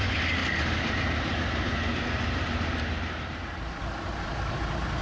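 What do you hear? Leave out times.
Small diesel switcher locomotive approaching and passing with a train of open passenger cars.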